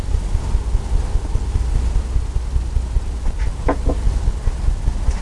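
Steady low background rumble, with a couple of brief light knocks about three and a half seconds in as paintbrushes are picked up from the easel tray.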